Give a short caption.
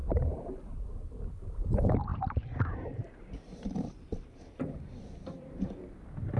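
River water gurgling and splashing against an action camera held in and around the water, muffled and rumbling while the camera is submerged, with irregular knocks and sloshes.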